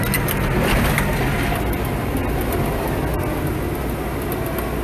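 Crawler bulldozer's diesel engine running steadily, heard from inside the cab, with scattered sharp clicks mostly in the first couple of seconds.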